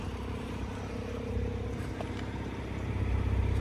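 A 2019 Porsche 911 Targa 4 GTS's twin-turbo flat-six idling steadily with a low hum, a little louder near the end.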